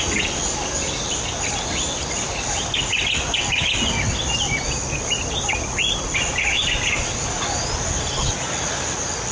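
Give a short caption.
Tropical forest ambience: a steady, high, pulsing insect chorus with bird calls and chirps breaking in now and then in short bunches.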